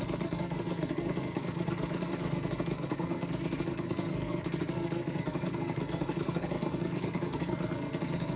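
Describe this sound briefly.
Yamaha TZR two-stroke motorcycle engine idling steadily while the bike stands.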